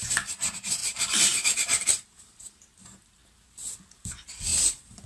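A plastic spatula scraping and rubbing over play dough on a plastic mat in quick strokes for about two seconds, then again briefly after a short pause.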